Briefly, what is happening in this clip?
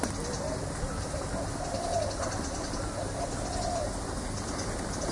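A dove cooing over and over in soft, rounded phrases, with faint fast high chirping behind it.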